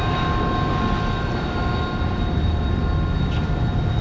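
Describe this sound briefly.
Steady, loud drone of a large sportfishing yacht's diesel engines running, with several steady whining tones from its machinery over the low rumble.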